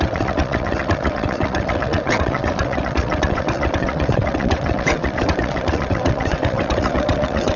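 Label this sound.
stationary engine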